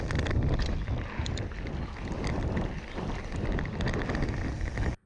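Wind buffeting the microphone of a rider-mounted camera on a mountain bike running downhill on a dirt trail, with the rumble and rattling clicks of the tyres and bike over rough ground. It cuts off suddenly near the end.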